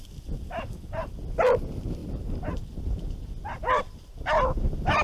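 Hunting hounds barking and yelping in the reeds, about eight short barks at irregular intervals, the loudest about one and a half seconds in, as the pack gives tongue while chasing game. Strong wind rumbles on the microphone underneath.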